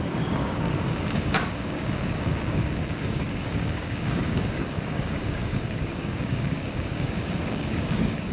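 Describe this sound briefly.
Steady rushing, rumbling noise with a handful of sharp clicks: wind and trail noise on a mountain-bike action camera's microphone.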